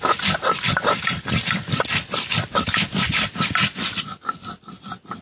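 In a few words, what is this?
grinding stone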